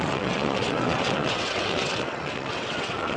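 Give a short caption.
Westland Whirlwind HAR10 helicopter hovering just above the ground, its Gnome turboshaft engine and main rotor running with a loud, steady, even noise.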